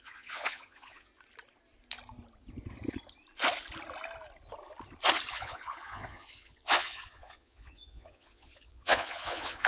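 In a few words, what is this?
water splash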